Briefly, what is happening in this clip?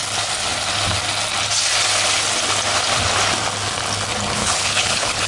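Battered chicken pakora pieces deep-frying in hot oil in a steel wok: a steady sizzle.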